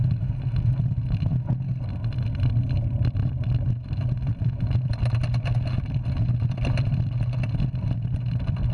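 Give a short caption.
Steady low rumble of a mountain bike riding a rough dirt trail, carried through the handlebar-mounted camera, with frequent small rattles and knocks from bumps.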